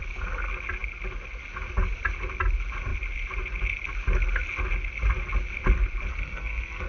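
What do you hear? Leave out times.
RS600 sailing dinghy under way: water rushing and splashing along the hull, with wind rumbling on the microphone.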